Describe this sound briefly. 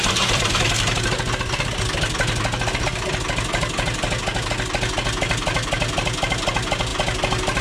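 UTB 445 tractor's diesel engine running steadily just after a cold start that needed no preheating flame.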